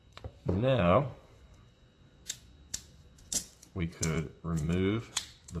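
3D-printed resin support struts being twisted and snapped off a printed denture base: several sharp single snaps, the loudest in the second half, among brief low vocal sounds.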